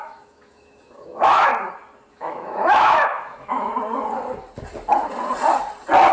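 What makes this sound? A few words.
dog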